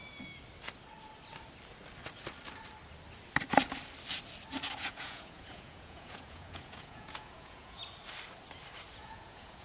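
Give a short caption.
Two drawn-out bird calls.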